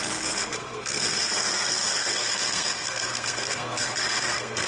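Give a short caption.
Vertical bandsaw running, its blade cutting an aluminum bracket in a steady, hissing rasp over the motor's hum, with several brief drops in the cutting noise.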